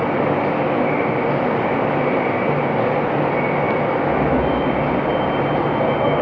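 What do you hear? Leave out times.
CNC horizontal boring mill running in a machine shop: a loud, steady mechanical din.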